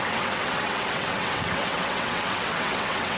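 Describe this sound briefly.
Steady hiss of background noise with a faint hum.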